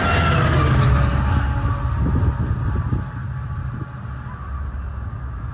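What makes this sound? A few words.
train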